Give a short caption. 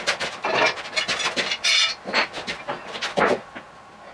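Sped-up workshop handling noise: a wooden frame and blocks knocking, clattering and scraping on a wooden workbench. A quick run of knocks with a few short hissing scrapes.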